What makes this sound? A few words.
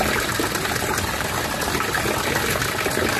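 stream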